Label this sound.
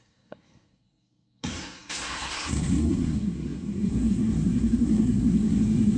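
car engine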